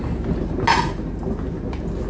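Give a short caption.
Chef's knife slicing carrot into thin strips on a bamboo cutting board.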